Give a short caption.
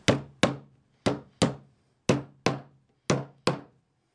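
Small hammer tapping metal tuner escutcheons into the drilled tuner holes of a wooden guitar headstock.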